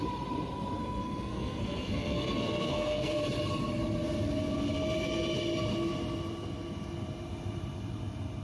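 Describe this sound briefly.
A Västtrafik X53 electric multiple unit pulling out and accelerating past, its traction motors whining with several tones that rise slowly in pitch over the rumble of the wheels on the rails.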